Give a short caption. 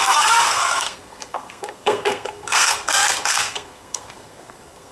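Cordless drill run in short bursts, spinning nuts off the studs along the oil pan flange of a Rolls-Royce Meteor V12, with sharp clicks and clanks of the socket and nuts on metal.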